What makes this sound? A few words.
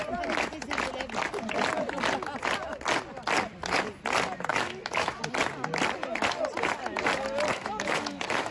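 audience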